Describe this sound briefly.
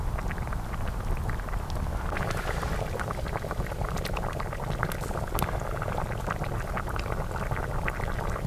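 Thick tomato fish soup bubbling and popping at the boil in a pot over a crackling wood campfire, a steady bed of many small pops and clicks.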